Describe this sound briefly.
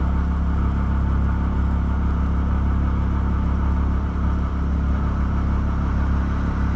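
Steady low rumble of engine and tyre noise heard from inside a vehicle driving along a paved road.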